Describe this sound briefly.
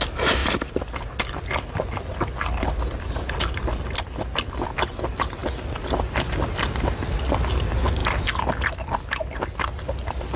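Close-miked eating of soy-sauce bibim noodles with sea snail meat: steady chewing and biting, with a few short slurps and wooden chopsticks clicking and scraping on the plate.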